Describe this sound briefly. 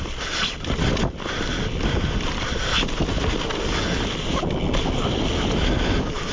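Wind noise on the microphone mixed with the steady roar of gravel-bike tyres on a dirt road, broken by many small knocks and rattles as the bike jolts over bumps on a descent.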